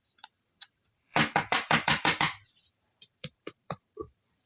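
Hard plastic trading-card case tapped sharply about seven times in quick succession while a card is seated in it, followed by a few faint clicks of plastic being handled.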